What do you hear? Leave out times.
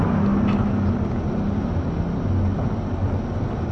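A 1988 Goldstar geared traction elevator, modernized by Sigma, heard from inside the cab as the car goes down.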